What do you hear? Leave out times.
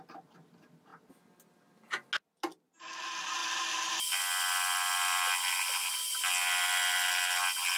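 Clicks and knocks of a steel machine vise being handled.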